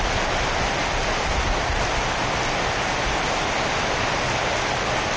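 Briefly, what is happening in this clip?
Heavy rain falling steadily on dense tropical foliage, an even hiss.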